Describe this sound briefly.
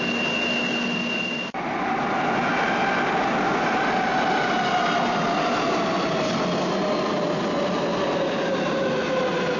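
Madrid Metro Line 3 train braking into the station.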